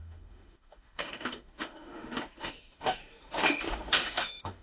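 Metal motorcycle parts and hand tools being handled: a string of sharp clicks and knocks, some with a short metallic ring, loudest about three and a half to four seconds in.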